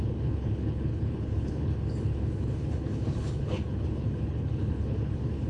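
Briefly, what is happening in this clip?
On-board sound of a 2012 NABI 40-foot transit bus's Cummins ISL9 diesel engine running at a steady pitch, with a few light clicks.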